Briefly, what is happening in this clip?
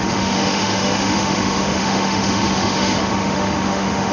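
Detroit Diesel two-stroke engine running steadily, driving a large circular sawmill blade.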